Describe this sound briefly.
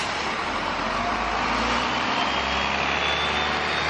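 2002 Gillig Advantage transit bus under way, its Cummins ISC diesel engine and Voith automatic transmission running: a steady engine drone under road noise.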